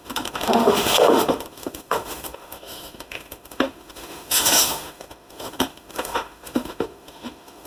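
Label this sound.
stretch wrap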